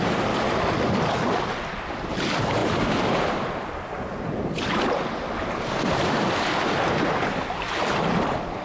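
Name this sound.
waves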